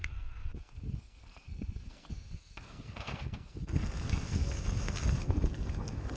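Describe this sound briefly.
Mountain bike riding fast down a rough dirt forest trail, heard from a helmet-mounted camera: wind buffeting the microphone and tyres rumbling over the ground, with frequent sharp knocks and clatter from the bike over roots and bumps.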